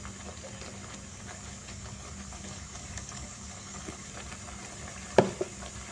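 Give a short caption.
Chili sambal simmering and sizzling in a metal pan on a gas stove.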